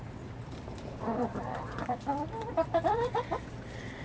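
Several hens clucking as they feed on vegetable scraps: a run of short, overlapping calls that starts about a second in and goes on for a couple of seconds.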